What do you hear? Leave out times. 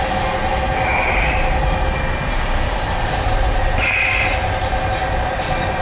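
Steady low mechanical rumble with a faint steady hum, heard inside a truck cab.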